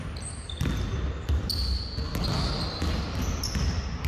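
Basketball bouncing on a gym court in irregular thuds, with several short high squeaks of sneakers on the floor, all echoing in a large hall.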